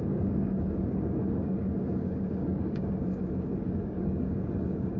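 Steady engine hum and road rumble of a moving car, heard from on board, with one faint click about three seconds in.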